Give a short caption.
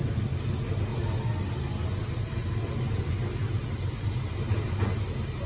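Interior running noise of a London Underground 1992 Stock train in tunnel: a loud, steady rumble of wheels on rail heard inside the carriage.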